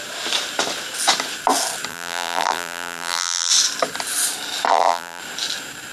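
Hands squeezing and pressing slime, giving a few sharp clicks and pops, the loudest about one and a half seconds in and another about four and a half seconds in, with a short soft hiss near the middle.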